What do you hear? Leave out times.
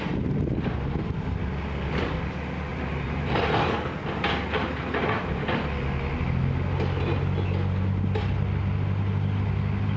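Isuzu six-wheel dump truck's diesel engine.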